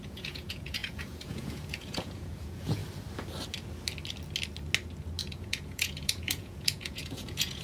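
Fidget cube being handled, its buttons and switches giving faint, sharp, irregular clicks that come thicker in the second half.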